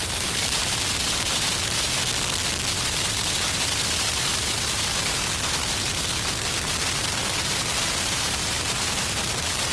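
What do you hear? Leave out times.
Harsh noise wall: a dense, unchanging mass of distorted static covering every pitch, heaviest in a deep low rumble, held at a steady loud level with no breaks.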